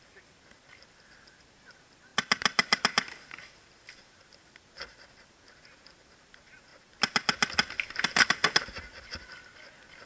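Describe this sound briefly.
Paintball marker firing.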